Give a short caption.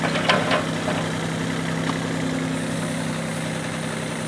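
Yuchai YC15-7 mini excavator's diesel engine running steadily while it digs, with short bursts of clattering and knocking as the bucket works into the soil pile.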